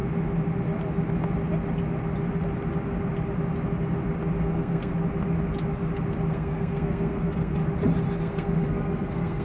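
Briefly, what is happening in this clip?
Airbus A320 cabin noise while taxiing: the jet engines running at taxi idle make a steady drone, with a constant low hum and a higher steady tone.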